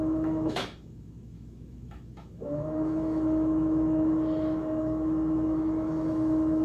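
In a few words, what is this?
projection screen motor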